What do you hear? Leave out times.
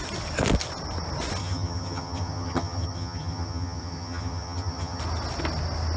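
Steady high-pitched insect chorus.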